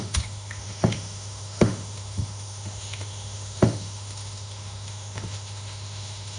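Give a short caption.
Kitchen handling sounds.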